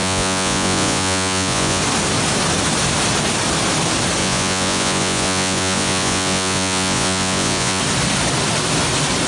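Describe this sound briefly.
Dry Falls, a large waterfall, rushing steadily as a dense, unbroken wash of water noise, heard from close by on the walkway behind the falling curtain of water.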